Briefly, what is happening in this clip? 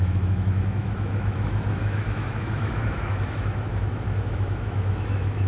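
Heavy diesel engines of earthmoving machines running steadily with a deep low rumble, the engine speed shifting up and down a few times.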